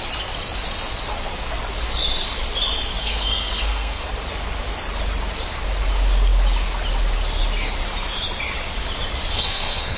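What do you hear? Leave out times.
Birds calling: many short, high chirps and squawks, one after another, over a low steady rumble of background noise.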